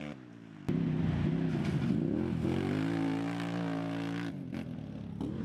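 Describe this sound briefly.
Racing quad ATV engines revving hard, one machine after another, pitch climbing and falling as each rider accelerates and backs off on a rough dirt trail.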